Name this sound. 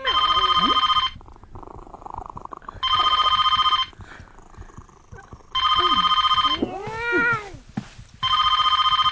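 telephone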